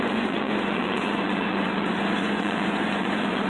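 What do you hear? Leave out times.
Riding lawn mower's engine running steadily while the mower drives across grass, a loud even drone with a constant low hum.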